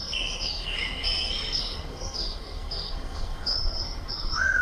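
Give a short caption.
Birds chirping steadily.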